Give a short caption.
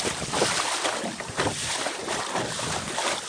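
Water rushing and splashing along the hull of a Laser sailing dinghy under way, in irregular slaps, with wind buffeting the microphone.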